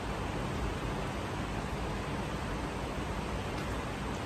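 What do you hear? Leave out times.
Heavy rain falling steadily, an even dense hiss.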